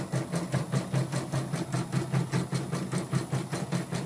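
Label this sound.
embroidery machine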